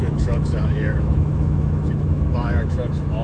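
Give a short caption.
Steady engine and road drone of a 1973 truck cruising at highway speed, heard from inside the cab, with a constant low hum.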